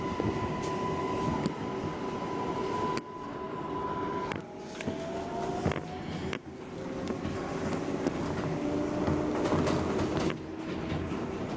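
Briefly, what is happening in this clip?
R142A subway train pulling out and gathering speed on elevated track.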